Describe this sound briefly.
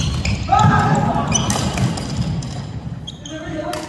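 Badminton doubles rally: rackets striking the shuttlecock again and again, with sneakers squeaking and thudding on the wooden court floor.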